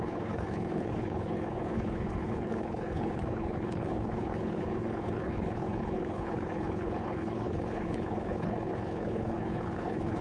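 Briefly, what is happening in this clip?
2007 Honda VTX 1300R's V-twin running under way through Hard Krome K2 exhaust pipes fitted with Michael's Resonators baffles, a steady exhaust note.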